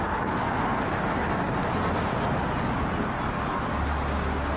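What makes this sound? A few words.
traffic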